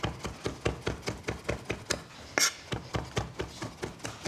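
Chef's knife rapidly chopping raw beef tenderloin on a wooden cutting board, the blade knocking the board about five times a second in an even rhythm, mincing the meat fine for steak tartare.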